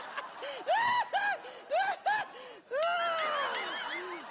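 A shrill voice crying out in a run of short rising-and-falling wails, then one longer falling wail about two and a half seconds in that trails off.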